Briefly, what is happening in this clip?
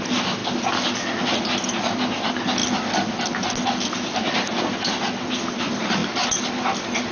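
Two small dogs play-wrestling on carpet.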